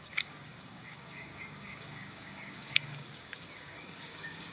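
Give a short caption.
Outdoor ambience.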